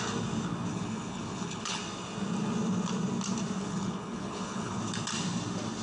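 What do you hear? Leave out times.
Irregular sharp clicks, about seven in all, some in close pairs, over a faint low hum in a small room.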